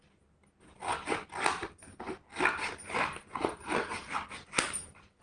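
Stiff invitation card being handled and flexed: a dense run of papery rustles and crackles starting about half a second in.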